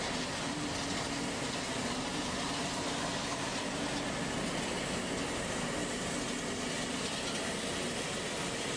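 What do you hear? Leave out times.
Concrete deck finisher running: a steady mechanical din from its carriage motor and rotating finishing roller working across fresh concrete.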